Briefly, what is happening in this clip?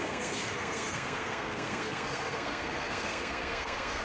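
Hanshin 8000 series electric train running through station pointwork, its wheels clattering over the rail joints.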